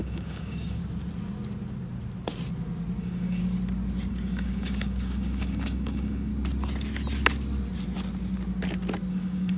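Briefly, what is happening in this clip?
Steady buzzing hum of a honeybee colony at an open hive, with scattered knocks and scrapes from the wooden bottom-board tray and a paper sheet being handled.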